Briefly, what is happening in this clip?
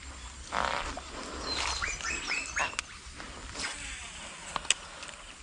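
Birds calling.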